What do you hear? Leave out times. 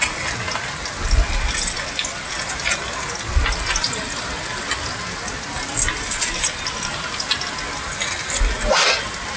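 Sliced yellow squash frying in oil in a skillet, faint with scattered small crackles and pops, while an onion is cut by hand with a knife into the pan.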